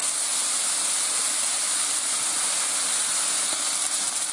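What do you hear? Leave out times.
Frozen green beans frying on the oiled plate of an electric Kitchen HQ griddle.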